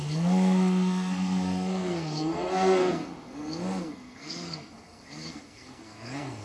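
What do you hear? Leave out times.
Electric motor and large propeller of a radio-controlled aerobatic plane (Dualsky GA8000 outrunner turning a 28x12 Xoar prop) buzzing, its pitch rising and falling repeatedly with the throttle through the manoeuvres.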